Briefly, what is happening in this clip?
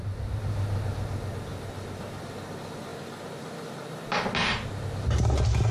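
Kitchenware being handled.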